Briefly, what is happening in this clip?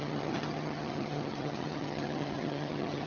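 Steady rumble and rushing ride noise inside a moving GO Transit commuter train coach, with a few faint ticks.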